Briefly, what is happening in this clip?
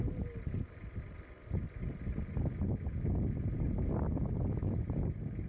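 Wind buffeting the microphone: a loud, uneven low rumble that swells and dips in gusts.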